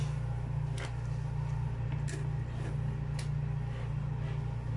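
A steady low hum, with a few faint clicks or taps.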